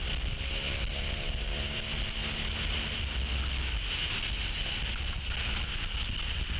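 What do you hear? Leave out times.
Beechcraft King Air 350's twin PT6A turboprop engines at takeoff power as it rolls down the runway and lifts off.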